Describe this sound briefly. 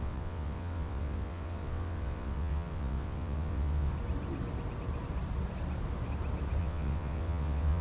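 An airplane passing overhead.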